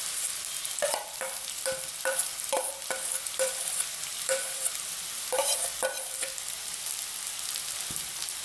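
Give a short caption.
A steel spatula clinks and scrapes against a steel kadai as mashed boiled potatoes are stirred into a frying spice masala, over a steady sizzle.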